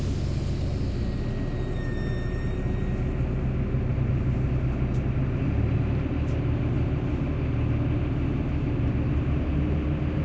bus ride through the city from a passenger’s point of view.